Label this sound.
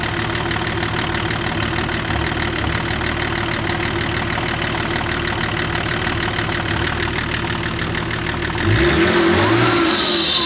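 diesel engine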